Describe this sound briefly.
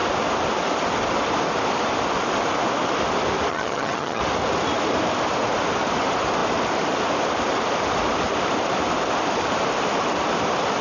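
Shallow rocky river rushing over and between boulders in white-water rapids.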